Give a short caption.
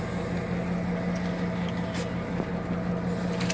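Charter fishing boat's engine running steadily, a constant low hum, with a few faint ticks.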